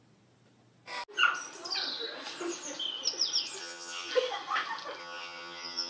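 Small birds chirping: many quick, high, overlapping chirps and short falling calls start after about a second of near silence.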